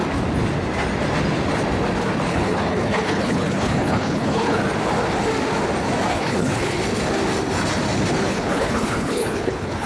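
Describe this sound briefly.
Freight cars rolling past close by: a steady rumble and clatter of steel wheels on the rails, with a faint squeal from the wheels now and then.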